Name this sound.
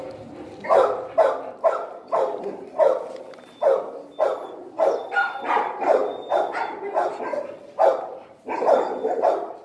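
dog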